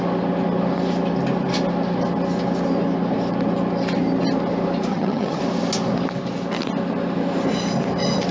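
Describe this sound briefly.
Onboard sound of a Class 185 diesel multiple unit under way: the steady hum of its underfloor diesel engine and transmission, with wheel and rail noise and a few sharp clicks.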